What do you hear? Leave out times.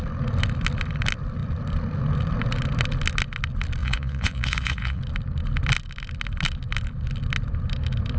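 Mountain bike riding over a rough forest track, heard from on the bike. There is a steady low rumble of wind and tyres, with constant rattling clicks from the bike.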